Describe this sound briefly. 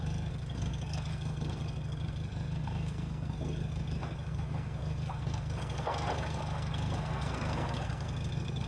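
Tractor engine running steadily while it tows a non-running car.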